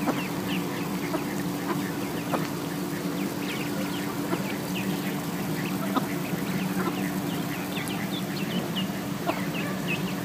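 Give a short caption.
Mallard ducklings peeping faintly.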